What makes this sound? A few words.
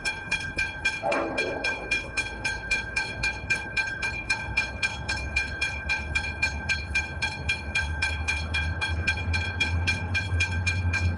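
crossing bell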